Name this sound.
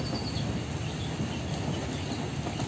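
ambient noise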